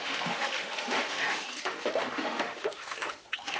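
Thick mango juice poured from metal mugs into a large aluminium pot of juice, a continuous splashing, gurgling pour, with a few short knocks.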